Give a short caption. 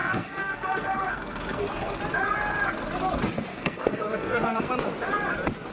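Many people shouting at once, with a few sharp cracks among the voices.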